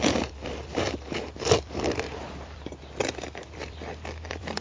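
Serrated bread knife sawing through the hard crust of a round sourdough loaf, a crunching rasp with each back-and-forth stroke.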